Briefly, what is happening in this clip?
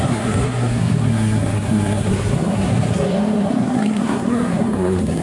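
Heavy mixed road traffic passing close by: many small motorcycle engines together with a truck, a pickup and cars, all running at low speed in a continuous, steady mass of engine sound.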